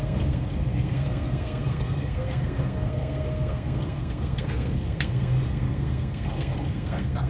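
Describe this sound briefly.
Steady low rumble of a moving vehicle heard from inside, with scattered light clicks and rattles and indistinct voices in the background.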